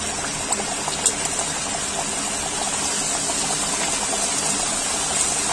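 Chicken kachoris deep-frying in oil in a wok on medium flame: a steady bubbling sizzle scattered with small crackles.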